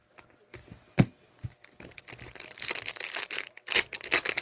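Foil wrapper of a hockey card pack being torn open and crinkled by hand: a single sharp crack about a second in, then dense crinkling and tearing through the second half.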